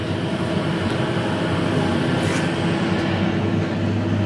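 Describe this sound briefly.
Steady workshop machinery noise with a low hum.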